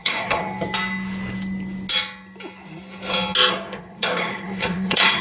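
Metal clinks and clicks from a ratchet and socket working the bolts of a pickup's rear bump stop, several sharp knocks with short metallic ringing, the loudest about two seconds in.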